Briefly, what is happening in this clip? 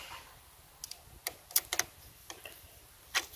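Hand screwdriver tightening screws into a trolling motor transducer mount's clamp.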